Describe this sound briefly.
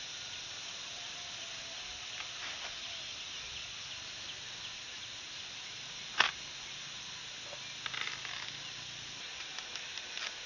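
Outdoor countryside ambience.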